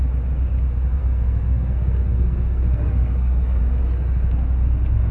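Steady low rumble of outdoor ambience, with faint voices in the background.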